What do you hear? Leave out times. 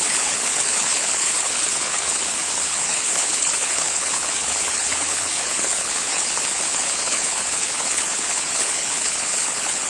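Heavy tropical rain pouring steadily onto a flooded street, a dense, even hiss of drops striking standing floodwater and wet pavement.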